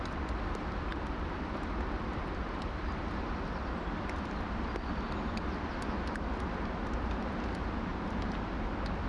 erkrath, neandertal, steilwand
regen an steiler steinwand, flugzeugüberflug, morgens
soundmap nrw:
social ambiences/ listen to the people - in & outdoor nearfield recordings
neanderthal